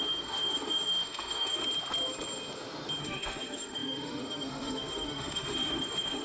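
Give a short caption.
Mountain bike rolling down a dirt singletrack: a steady rush of tyre and wind noise with rattling and ticking from the bike. A thin high ringing tone comes and goes over it.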